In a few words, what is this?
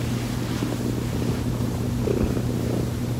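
cat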